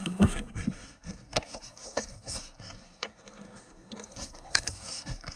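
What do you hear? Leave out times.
Handling noise right at the microphone: clicks, knocks and rubbing as the rider's gear brushes past the camera.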